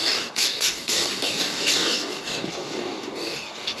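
Paper seed packets rustling and crinkling as they are handled, with two sharp clicks about half a second and just under a second in.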